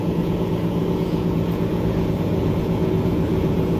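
Power sprayer machine running steadily: a continuous mechanical drone with an unchanging low hum.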